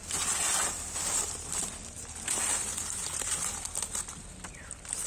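A wet nylon net being pulled and handled in shallow water: irregular rustling and crackling with small water sloshes.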